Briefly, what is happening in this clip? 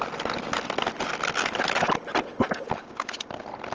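Plastic dash and center-console trim of a Lexus SC being pried and pulled loose by hand: irregular clicks, knocks and rattles of panels, clips and wiring connectors, with rustling between them.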